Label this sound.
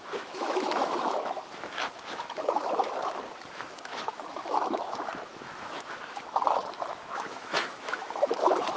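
canoe paddle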